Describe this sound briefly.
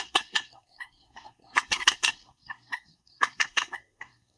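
Common moorhen fighting calls.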